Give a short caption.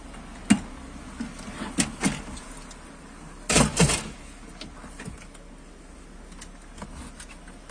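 Knocks and clatter of a manual wheelchair's metal frame and parts being handled and taken apart inside a car.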